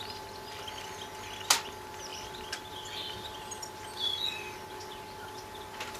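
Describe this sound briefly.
Birds chirping and calling off and on, with short high chirps and falling whistles.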